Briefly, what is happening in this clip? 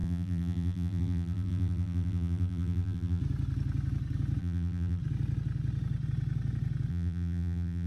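Custom Harley-Davidson V-Rod Night Rod's liquid-cooled V-twin idling steadily, a fast, even low pulse through its aftermarket exhaust.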